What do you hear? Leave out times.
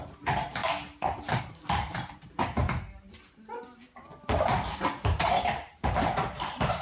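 Horse's hooves knocking on a concrete stable floor in irregular steps as the horse is led in and turned around.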